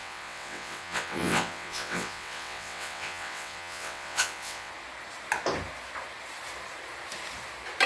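Metal serving spoons clinking and scraping against steel pots and a metal plate while food is dished out: a handful of faint, scattered clicks.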